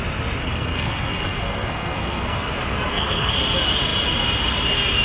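Steady street background noise, with a sustained high-pitched squeal setting in about two and a half seconds in.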